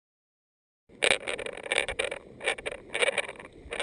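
Tall meadow grass swishing and rustling against the body and a body-mounted camera as someone wades through it, in irregular loud bursts starting about a second in.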